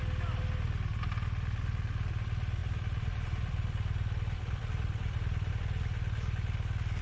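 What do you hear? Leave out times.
Several motorcycles riding at low speed, their engines giving a steady low rumble.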